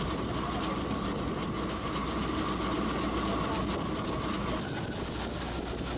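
John Deere combine harvester running steadily in wheat: engine hum under the threshing machinery, with a steady whine. About four and a half seconds in, the sound shifts to the combine unloading grain through its auger, with the whine gone and more hiss.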